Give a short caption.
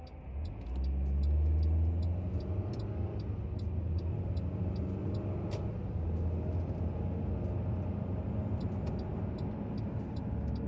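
Car cabin sound of a car pulling away and accelerating.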